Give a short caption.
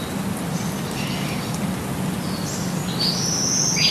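Small birds chirping: sharp high chirps and short twittering phrases.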